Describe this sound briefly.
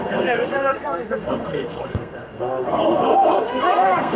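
Players shouting on an open football pitch.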